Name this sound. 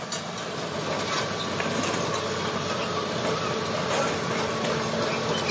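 excavator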